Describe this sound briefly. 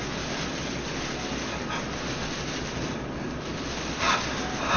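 Steady hiss of a theatre hall during a silent moment on stage.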